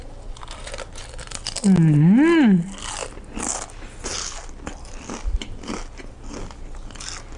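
Close-up crunching and chewing of crispy deep-fried papaya salad (som tam thod), a dense run of sharp crunches. About two seconds in, a loud hum of the voice rises and falls once.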